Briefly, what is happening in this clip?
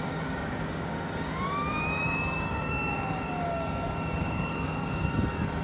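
Emergency vehicle sirens wailing over a steady low hum.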